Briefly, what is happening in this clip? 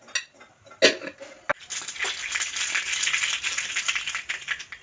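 Mustard seeds spluttering in hot coconut oil.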